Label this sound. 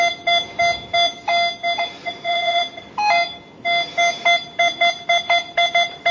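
metal detector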